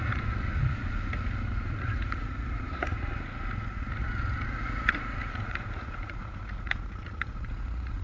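Quad (ATV) engine running steadily under way, with scattered sharp clicks and knocks.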